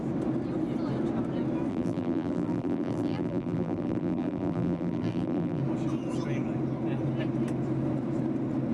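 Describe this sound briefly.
Steady drone of a jet airliner's engines and rushing air heard from inside the passenger cabin during descent, holding an even level, with faint light ticks over it.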